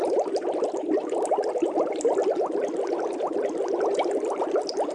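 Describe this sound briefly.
Aquarium air bubbles streaming up through water: a steady, dense bubbling made of many small pops, low in pitch.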